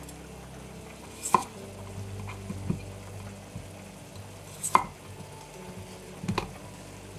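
Kitchen knife cutting potatoes in half on a wooden cutting board: three sharp knocks as the blade goes through and strikes the board, about one, four and a half and six seconds in.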